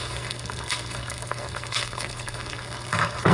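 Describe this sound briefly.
Squid adobo simmering faintly in a stainless pan, broken by a dozen or so sharp clicks and clinks.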